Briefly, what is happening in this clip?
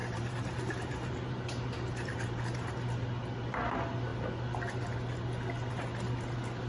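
Epsom salt solution sloshing in a lidded glass mason jar as it is shaken to dissolve the salts.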